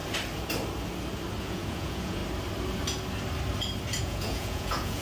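Commercial restaurant kitchen working: a steady, loud rumbling noise with a few sharp clinks of utensils and dishes scattered through it.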